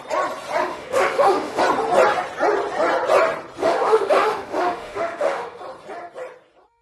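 Kangal shepherd dog barking over and over, about two to three barks a second, stopping about six and a half seconds in.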